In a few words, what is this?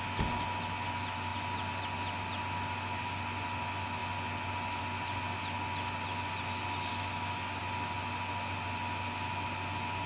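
hum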